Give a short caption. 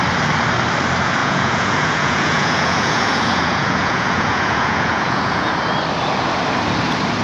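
Steady road traffic noise.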